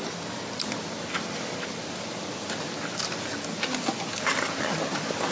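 Scattered light crackles and clicks of dry leaf litter over a steady outdoor hiss. The sound drops out for a moment just before the end.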